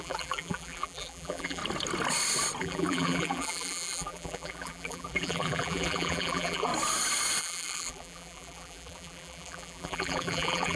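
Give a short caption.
Scuba diver breathing through a regulator underwater.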